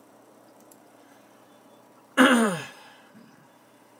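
A man's short, voiced sigh about two and a half seconds in, loud and sudden, falling in pitch over about half a second.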